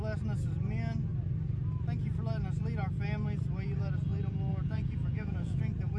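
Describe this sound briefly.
A person praying aloud, speaking steadily throughout, over a continuous low rumble.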